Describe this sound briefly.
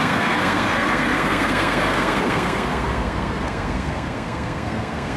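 Steady urban road traffic: a continuous wash of passing cars.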